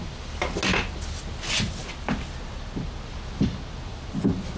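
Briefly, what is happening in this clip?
Footsteps and knocks of tools and wood being handled.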